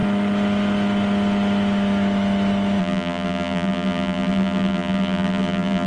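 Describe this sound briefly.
Ford Fiesta's four-cylinder engine running flat out in gear, spinning the bare front brake disc with the wheel off.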